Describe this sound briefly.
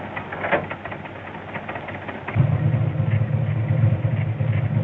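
An old car engine is started with a hand crank after its battery has gone flat.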